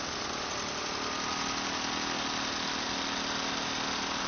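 Several VéloSoleX mopeds' small 49 cc two-stroke engines idling together, a steady, even engine noise.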